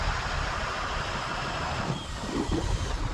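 DeWalt DCD999 cordless FlexVolt drill turning an ice auger as it bores a hole through thick lake ice. A loud, steady grinding hiss that eases off a little about two seconds in.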